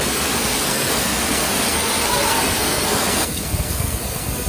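Water pouring from a sheet waterfall into a swimming pool: a steady rushing splash. About three and a half seconds in it cuts to a quieter, lower rush of gas flames burning on a fire-on-water feature.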